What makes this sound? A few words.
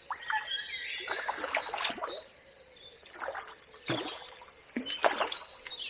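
fish splashing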